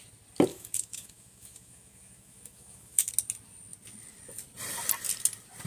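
A few scattered sharp clicks and a short rustle from small things being handled, followed near the end by a short steady tone.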